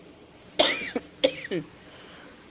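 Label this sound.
cough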